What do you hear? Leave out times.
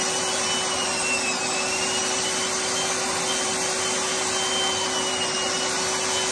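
Electric drywall sander running steadily while sanding down dried plaster, a constant motor noise with a high whine that wavers slightly in pitch.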